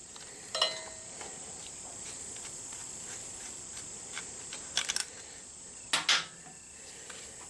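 Light metallic clicks and clinks of a Honda Africa Twin's rear brake caliper and pads being handled by hand as the caliper comes off the brake disc. There are a few short clicks about a second in, a cluster around five seconds, and another just after six seconds, over a steady high-pitched tone.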